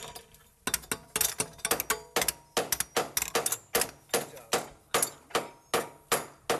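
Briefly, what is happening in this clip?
Claw hammers striking nails into steel joist hangers on a wooden ledger board: sharp metallic blows, each with a short ring.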